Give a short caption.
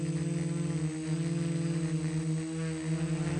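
DJI F450 quadcopter's four brushless motors and propellers humming close to the onboard camera, the pitch wavering with throttle changes.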